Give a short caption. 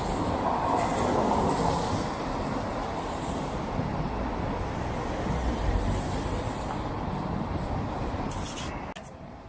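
A train running along an elevated viaduct, mixed with car tyres swishing on the rain-wet road.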